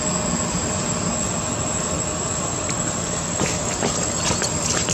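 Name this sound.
engine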